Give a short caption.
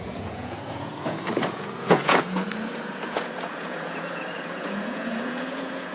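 Handling noise of hands working wires and plastic parts under a washing machine: a few short clicks and knocks.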